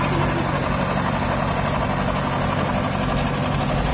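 A crane's heavy engine idling steadily, with no change in pitch or loudness.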